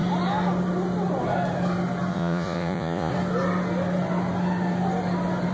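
Steady low hum of the electric blower fans that keep the inflatable bounce structures inflated, with children's voices calling and chattering over it.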